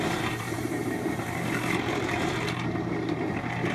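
Small Harbor Freight 1.25 cubic foot electric cement mixer running with a steady motor hum, its drum turning a concrete mix while a hose nozzle sprays water into it.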